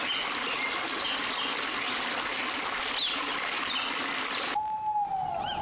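A steady hiss with a few faint short chirps, then, about four and a half seconds in, an owl hooting: one clear hoot that slides down in pitch.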